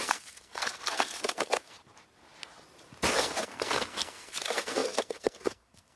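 A metal pot scraped and pushed through crusty, granular snow to scoop it up, with crunching and scraping in two spells, the second starting about halfway through.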